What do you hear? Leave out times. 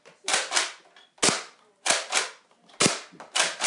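Sharp plastic clacks of a modded Nerf Recon blaster being worked over and over, about a dozen in quick pairs.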